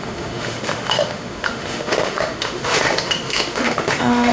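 Makeup containers and eyeshadow compacts clicking and knocking together as someone rummages through a makeup collection looking for an eyeshadow, in a scattering of separate short clicks.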